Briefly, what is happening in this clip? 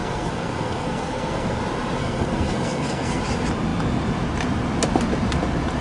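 Steady street and traffic noise.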